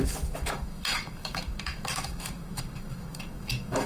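Plastic clicks and scraping of a Kingston USB SD card reader being fitted into a laptop's side USB port, with one sharp click about a second in and lighter taps and rattles after it.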